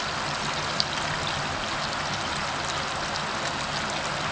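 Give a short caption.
Shallow river water running steadily over pebbles.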